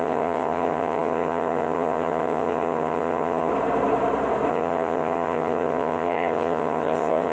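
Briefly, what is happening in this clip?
Engine of a four-wheel-drive trail vehicle running steadily at low speed while crawling along a rough dirt trail, heard from aboard the vehicle.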